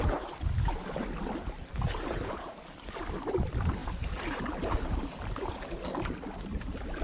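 Kayak paddle strokes: the blades dip and pull through the water again and again, splashing and sloshing roughly once a second.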